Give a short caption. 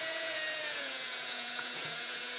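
Tamiya Bruiser RC truck's electric motor and three-speed gearbox whining under throttle.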